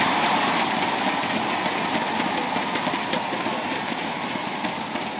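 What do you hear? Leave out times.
Home crowd in a badminton arena cheering the match-winning point. The roar eases off gradually and turns into more and more scattered clapping.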